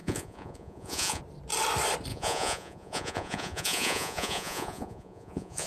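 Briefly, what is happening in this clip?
Cardboard packaging boxes sliding and rubbing against each other as the speaker boxes are pulled out of their carton, in several scraping bursts, with a few sharp knocks as boxes are handled and set down.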